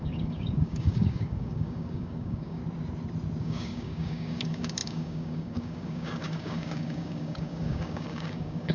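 Caulking gun laying a bead of MS-60 sealant along a caravan locker hatch seal: a few short sharp clicks from the gun, over a faint steady low hum.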